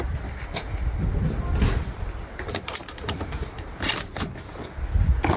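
Low steady rumble with a few scattered clicks and knocks as shotgun shells and gear are handled on a wooden table, the strongest cluster of knocks about four seconds in.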